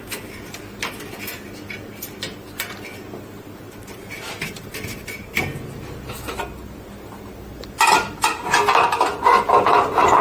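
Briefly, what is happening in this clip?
Hands working on the parts of an opened Xerox wide-format printer: scattered clicks and small knocks from the wiring connectors and panels.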